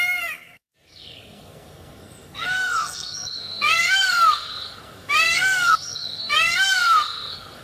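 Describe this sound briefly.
Peacock calling.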